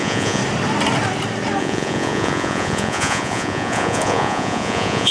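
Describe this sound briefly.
Busy street ambience: many people chattering over passing car and motorbike traffic.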